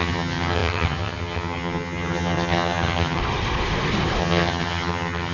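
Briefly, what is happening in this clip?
Small waves breaking and washing up a sandy shore.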